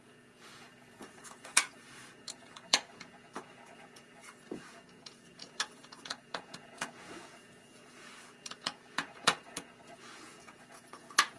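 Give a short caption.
Plastic Lego bricks being handled and pressed together by hand: irregular sharp clicks and clacks.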